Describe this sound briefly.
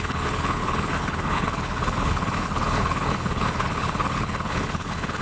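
Outrigger fishing boat's engine running steadily.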